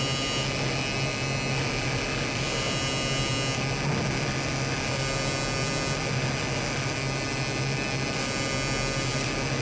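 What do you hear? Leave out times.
Steady electrical buzz over a low hum.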